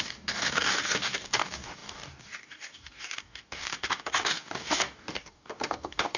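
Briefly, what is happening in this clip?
Small steel fasteners (washers, nuts and bolts) clinking and rattling as they are poured out of plastic bags into plastic storage drawers, with the bags crinkling. There are many quick clicks and several longer rattling pours.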